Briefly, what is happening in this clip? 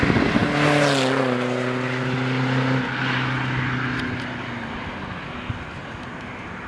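A tuned diesel car running hard along the road, with a steady engine drone and exhaust noise. The drone eases down in pitch and fades as the car moves away.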